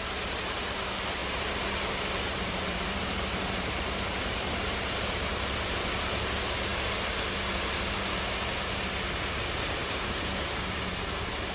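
Concrete mixer truck discharging concrete into a crane's concrete bucket: a steady rushing noise over a low, even engine hum.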